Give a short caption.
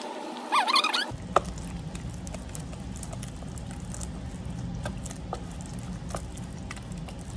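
Silicone-coated wire whisk beating mashed banana, eggs and peanut butter in a plastic container: soft wet squishing with faint, irregular clicks of the whisk against the container.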